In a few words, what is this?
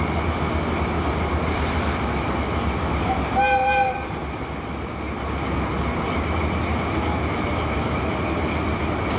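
diesel locomotive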